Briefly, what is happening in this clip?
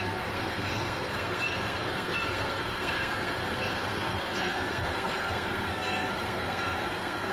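HO scale model passenger train rolling past on its track.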